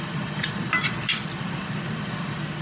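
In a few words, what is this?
dishes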